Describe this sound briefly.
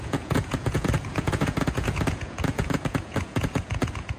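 Fireworks finale. Two single aerial shell bursts, each with a long fading echo.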